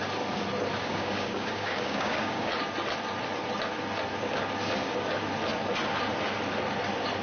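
Markem 195 hot-foil printing and flatbed die-cutting label machine running: a steady mechanical clatter with repeated sharp clicks.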